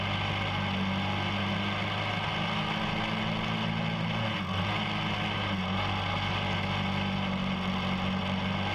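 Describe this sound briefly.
Quarter midget race car's small single-cylinder engine running hard and close up during a dirt-oval heat race.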